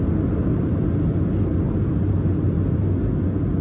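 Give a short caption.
Steady roar of airflow and CFM56 engines heard from inside the cabin of a Boeing 737-700 on its approach.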